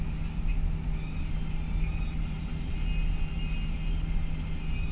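Cabin noise inside a bus cruising on a highway: steady engine and road rumble with a constant low hum.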